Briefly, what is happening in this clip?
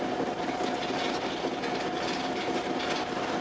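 A ferry's engines and machinery droning steadily, with a constant hum and rattle over a rush of wind and water.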